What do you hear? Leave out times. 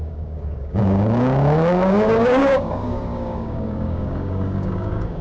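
Honda CBR650R inline-four with an Akrapovic full-system exhaust pulling at low speed.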